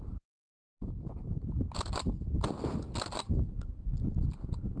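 A quick string of shotgun shots about two seconds in, several blasts within a second and a half, with fainter clicks after. The sound cuts out completely for about half a second near the start.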